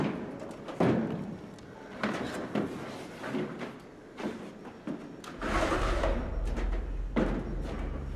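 Footsteps thudding on wooden gym bleachers as a person climbs up them: irregular heavy thumps roughly a second apart. A low hum comes in about five and a half seconds in.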